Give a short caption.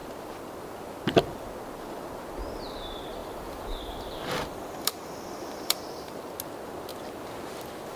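Several sharp knocks from handwork at the base of the wooden cabin steps.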